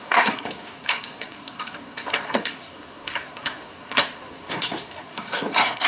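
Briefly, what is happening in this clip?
Ratchet and socket clicking while intake manifold bolts are loosened, with scattered single clicks and short runs.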